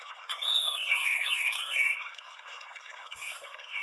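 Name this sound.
thrush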